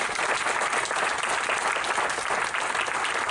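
Audience applauding: many people clapping together, loud and steady.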